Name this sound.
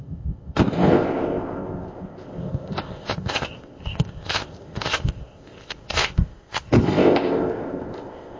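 gunshot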